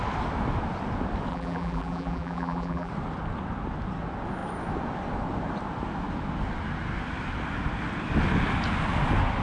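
Urban street ambience: steady traffic noise, with wind on the microphone, growing louder about eight seconds in.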